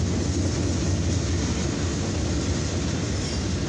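Boxcars of a CSX mixed freight train rolling past, a steady rumble of steel wheels on the rails. A brief faint high-pitched squeal comes in near the end.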